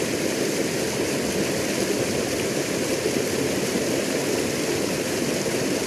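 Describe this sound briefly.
River water rushing steadily over rocks in a shallow rapid, a constant even rush with no breaks.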